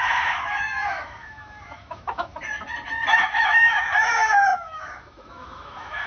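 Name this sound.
rooster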